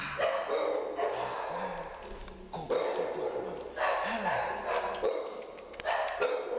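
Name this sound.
dog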